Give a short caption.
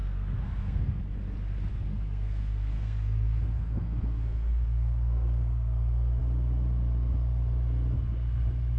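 Small outboard motor driving an inflatable dinghy along at steady throttle.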